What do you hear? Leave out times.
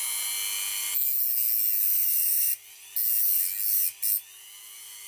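Hand-held rotary tool with a cut-off disc, running at speed.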